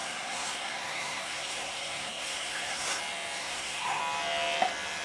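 Electric hair clipper with a number-one guard running steadily as it cuts short hair up the side of the head, with a few small clicks and one brief sharp tap about four and a half seconds in.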